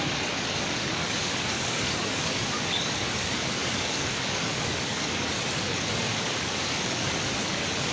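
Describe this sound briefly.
Steady rushing of white water pouring down a waterfall over rock slabs into the pool below, an even, unbroken noise.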